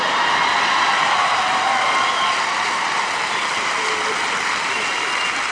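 Large live audience laughing: a dense wave of crowd laughter that swells within the first second and slowly dies away.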